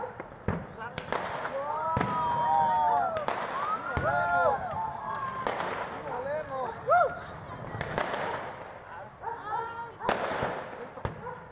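Aerial fireworks bursting overhead, about eight sharp bangs spaced a second or two apart, with spectators' voices calling out between them.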